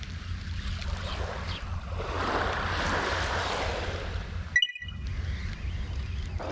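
Wind buffeting the microphone over a low wash of sea, with a swell of noise in the middle and one brief sharp click with a short ringing tone about five seconds in.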